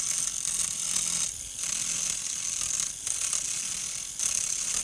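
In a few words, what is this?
wood lathe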